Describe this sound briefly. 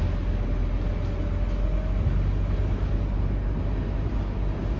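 A Scania K230UB bus running under way, heard from inside the saloon.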